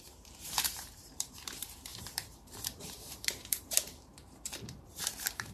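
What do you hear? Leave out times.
Thin clear plastic film crinkling and crackling as it is peeled off by hand, in a run of irregular sharp crackles.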